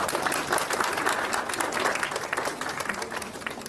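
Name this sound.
audience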